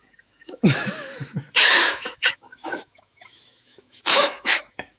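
Several people laughing hard in short breathy bursts, some muffled behind their hands. There is a first run of bursts about a second in and another near the end.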